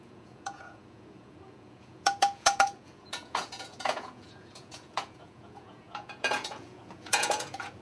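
Metal tongs and utensils clinking and scraping against a skillet and a plate while food is served: a scattering of sharp clinks, some with a brief metallic ring, grouped in quick clusters, with a few short scrapes between.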